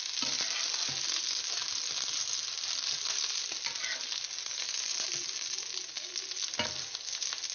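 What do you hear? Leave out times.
Potato and pea kebabs shallow-frying in oil in a pan: a steady hissing sizzle with scattered crackles of spitting oil. A few sharp knocks, a utensil against the pan, come through here and there.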